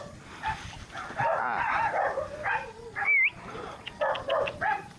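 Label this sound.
dog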